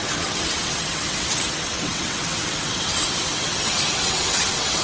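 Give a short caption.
Bonnell spring assembly machine running as it laces coil springs together.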